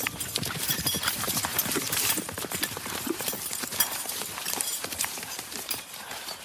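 Horses' hooves clip-clopping: a dense run of hoofbeats that grows fainter toward the end.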